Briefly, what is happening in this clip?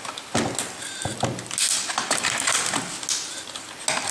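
Irregular small clicks and taps of plastic parts and wires on an HP Pavilion dv6000 laptop being taken apart by hand.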